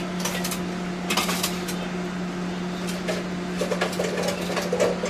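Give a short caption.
Metal storage rack and cryoboxes clinking and rattling as they are handled in and lifted out of a liquid nitrogen dewar: scattered clicks and clanks, busiest in the latter half, over a steady electrical hum of lab equipment.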